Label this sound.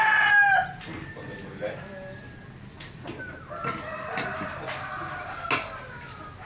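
rooster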